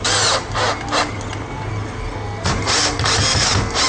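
Cordless drill/driver running in several short bursts, its motor whine rising and falling with each trigger pull, as it drives screws into the tank chassis. There is a pause of over a second between the first group of bursts and the second.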